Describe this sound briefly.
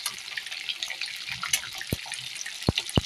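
Whole tilapia deep-frying in hot oil: a steady sizzle dotted with many small crackles and a few louder pops.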